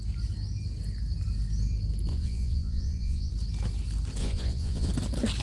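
Soft scraping and rustling of hands digging through loose soil and twigs to pull up termite mushrooms, with a few sharp clicks near the end, over a steady high-pitched insect drone.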